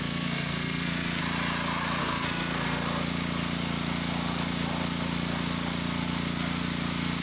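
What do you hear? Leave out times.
Pressure washer running steadily under load, with the hiss of its spray rinsing a side-by-side's body.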